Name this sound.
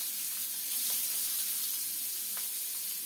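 frying fish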